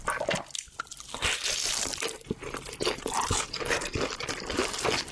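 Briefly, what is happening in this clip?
Close-miked chewing and biting of a seared tomahawk steak: wet, sticky mouth sounds with crunching.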